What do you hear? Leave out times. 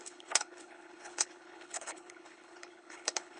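Hand-forming of a leather holster around a pistol: scattered clicks, taps and rubbing of a pear shader and a wood block worked against the leather, with tools and the pistol knocking on a granite slab.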